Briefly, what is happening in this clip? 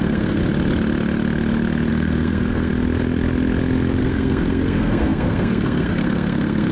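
Briggs & Stratton LO206 four-stroke single-cylinder kart engine running hard at race pace, heard from on board the kart.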